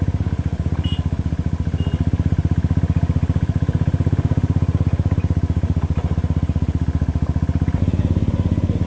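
Motorcycle engine running at low speed on a rough dirt track, its exhaust beating in a steady, rapid, even pulse.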